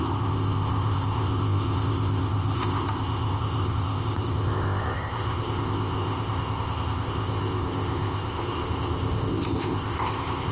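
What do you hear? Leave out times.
Case 125B excavator's diesel engine running steadily with a low hum as the machine works its boom and bucket, setting down a tree stump.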